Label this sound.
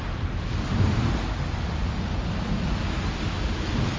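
waves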